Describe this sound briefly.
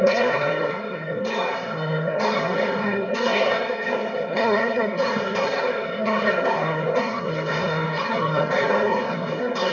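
Five swinging church bells of the Dom Tower in full peal: Agnes minor, Kruisklok, Benignus, Adrianus and Jezus Maria Johannes.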